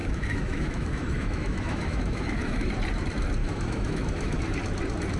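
Steady low rumble of city street traffic, with vehicle engines running close by.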